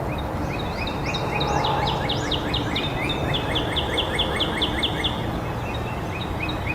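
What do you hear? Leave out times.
A chorus of frogs calling from the pond.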